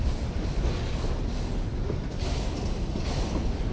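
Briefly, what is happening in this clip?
Empty freight wagons, boxcars and hopper cars, rolling past close by: a continuous heavy rumble and rattle of steel wheels on rail.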